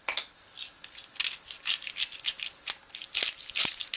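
Hand pepper mill grinding black peppercorns: a run of short gritty crunches, a few a second, with several sharper clicks in the last second and a half.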